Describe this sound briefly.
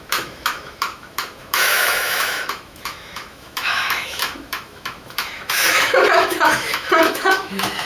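A girl's breathy whispering and mumbled mouth noises.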